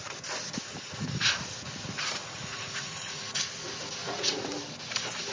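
Dry scratching and rubbing of a hand-held abrasive or scraper on the edge of a round wooden tabletop, as irregular hand strokes.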